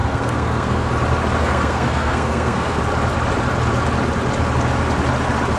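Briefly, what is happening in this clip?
A boat's motor running steadily under way, a constant low hum, under a broad hiss of wind and water rushing past the moving hull.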